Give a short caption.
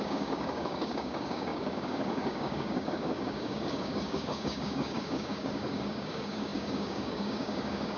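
Freight train cars rolling past at speed: a steady rumble of steel wheels on the rails.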